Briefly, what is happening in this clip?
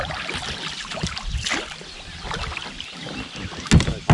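Small boat being handled on the water: water sloshing and irregular knocks and bumps on the hull.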